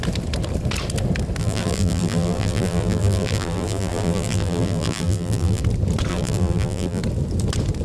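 Honda Transalp 650 V-twin on the move, heard as an even low rumble at the microphone, with scattered sharp ticks and crackles and a louder tick about six seconds in.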